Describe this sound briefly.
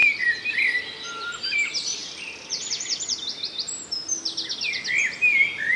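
Songbirds chirping: short, curving whistled notes repeated throughout.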